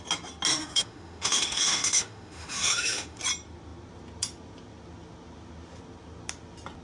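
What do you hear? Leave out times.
Mallet blows on sheet steel clamped in a bench vise, in two quick runs of about eight even strikes each, bending the plate. Later come scattered short metalworking noises: brief scraping bursts and knocks.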